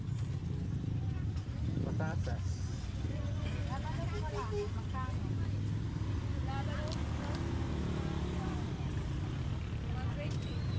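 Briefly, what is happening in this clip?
Busy market street: a steady low rumble of motor-vehicle engines and traffic, with scattered background voices of people talking.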